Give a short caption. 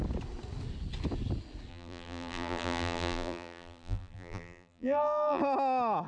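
Wind buffeting the microphone and tyres rumbling over a dirt trail as an enduro mountain bike descends at speed, with frequent knocks and rattles from the bike over bumps.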